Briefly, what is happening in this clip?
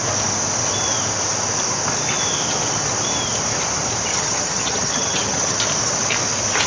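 Steady high chirring of insects.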